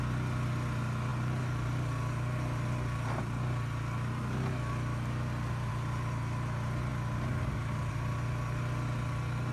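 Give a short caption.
Polaris Sportsman 570 ATV's single-cylinder engine running steadily as the quad rolls along a rough grass trail at about 15 mph.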